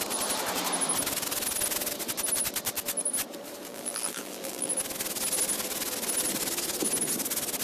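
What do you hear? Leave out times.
Bristle hand brush scrubbing the face of an old headstone in quick back-and-forth strokes.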